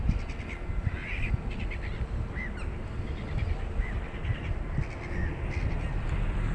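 Birds calling a few times with short chirps over a steady low rumble.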